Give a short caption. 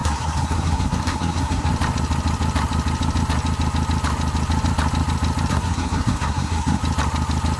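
A 1994 Saturn engine idling with a recurring clank from the engine bay, the fault being tracked down.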